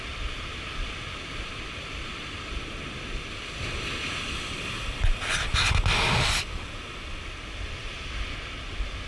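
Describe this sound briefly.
Ocean surf breaking into a narrow rocky gully, with white water rushing steadily over the rocks.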